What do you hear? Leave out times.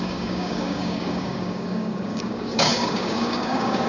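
Interior of a Tatra T3 tram.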